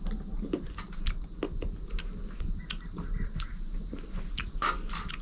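Fried katus nuts (wild acorns) being cracked open by fingers and teeth and chewed: irregular crisp shell cracks and clicks, with two louder cracks near the end.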